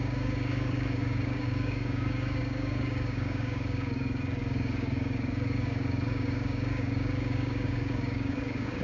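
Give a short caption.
Quad bike (ATV) engine running steadily under way over sand.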